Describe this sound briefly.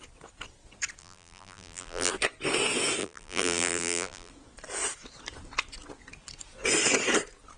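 Close-miked chewing and biting of spicy braised beef bone marrow and meat, with many sharp wet mouth clicks.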